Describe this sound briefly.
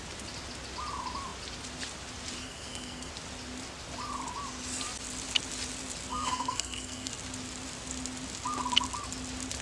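Fire under a cooking stone crackling with a soft hiss and sharp pops now and then.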